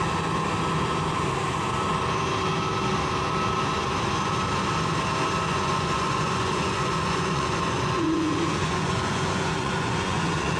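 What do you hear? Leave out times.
Allegiant Airbus A320's jet engines running at idle as it taxis in to the gate: a steady whine over a low rumble.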